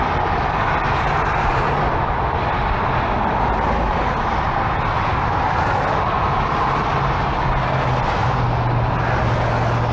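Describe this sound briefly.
Steady interstate freeway traffic.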